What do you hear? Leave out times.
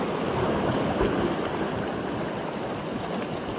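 Small waves washing and lapping against a rocky shoreline, a steady water wash.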